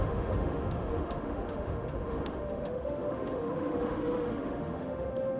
Tempelhof, Berlin - wind in fence
wind in fence on Templehof airfield
Berlin, Deutschland, European Union, 18 April 2013, 18:40